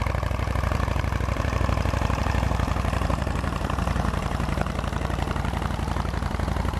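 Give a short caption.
Turner Yeoman of England tractor's four-stroke V4 diesel engine running.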